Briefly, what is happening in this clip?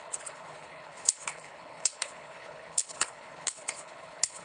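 Handheld single-hole paper punch clicking shut again and again as it punches holes through foam core binding strips: about a dozen sharp metallic clicks, several in quick pairs.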